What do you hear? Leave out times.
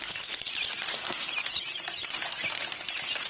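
Quail chicks fluttering and scrabbling in a cardboard box as they are caught and moved by hand: a continuous dense rustle of small wings and claws on cardboard and newspaper, with many short high chirps throughout.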